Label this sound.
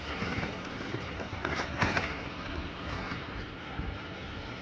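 ambient noise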